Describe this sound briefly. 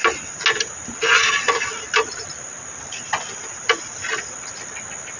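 Scattered soft clicks and taps of a freshly caught small fish being handled and unhooked.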